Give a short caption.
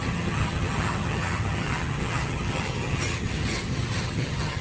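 Freight train of railcars carrying trash containers rolling past: a steady low rumble of the cars.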